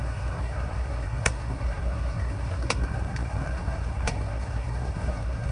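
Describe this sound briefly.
A spade chopping at a tree stump.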